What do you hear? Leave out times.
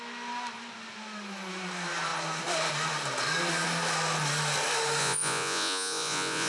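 Race-prepared hatchback's engine driven hard through a slalom, revs climbing under full throttle and dropping several times as it brakes, shifts and accelerates again.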